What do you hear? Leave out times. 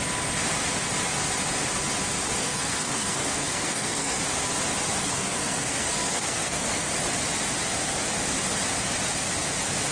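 High-pressure water jets of a touchless automatic car wash spraying a car.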